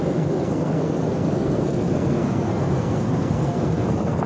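Steady, loud rushing noise of the livestock ship's forced-air ventilation on the cattle deck, an even, deep drone that does not change.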